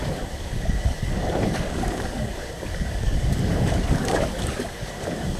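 Wind rumbling on the microphone and lake waves slapping a small boat's hull, with water splashing and streaming off a gill net as it is hauled in over a net hauler's roller; a couple of louder splashy rushes, about one and a half seconds in and again past the middle.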